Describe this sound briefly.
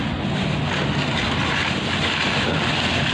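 Steady outdoor background noise with light wind on the microphone.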